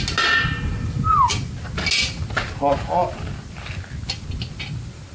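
Cast iron camp oven handled by its wire bail handle as it is lifted and tipped over: metal clanks and scrapes with a short ringing clang near the start, a brief squeal, and a sharp knock a little after one and a half seconds in.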